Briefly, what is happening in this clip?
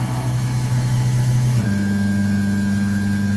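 Wanhao Duplicator i3 Plus 3D printer's stepper motors humming in steady low tones as the levelling wizard drives the print head to the next corner. A few light clicks come first.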